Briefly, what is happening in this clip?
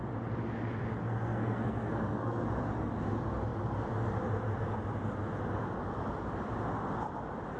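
Steady road traffic close by, cars and heavier vehicles running past with a low engine hum.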